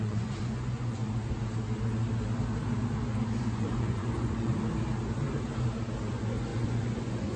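Steady hum of machine-shop equipment. A loud, even hiss of air starts near the end.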